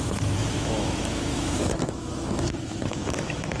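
Lorry engine running with a steady low hum heard from inside the cab, with a few sharp clicks and knocks from the phone being handled.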